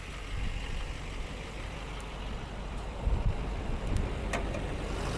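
The Chevrolet Silverado 2500 HD's 6.6-litre Duramax LMM V8 turbodiesel idling steadily. There are low thumps about a half and three and a half seconds in and a sharp click about four and a half seconds in.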